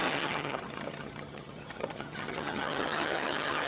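A plane ditching into the sea: a sudden loud crash that dies away over about a second, then a rushing noise that swells near the end.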